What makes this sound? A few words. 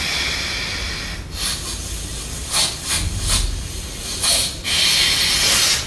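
breathing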